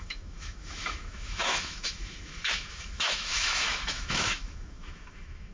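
Handling noise: a few sharp knocks and clicks, roughly a second apart, with a short rustle among them.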